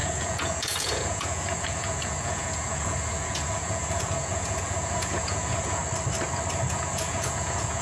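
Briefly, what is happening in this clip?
A trailer's crank tongue jack being wound by hand, with faint steady ticking and grinding.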